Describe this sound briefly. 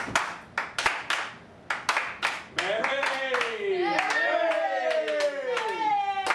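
Hands clapping in sparse, uneven claps.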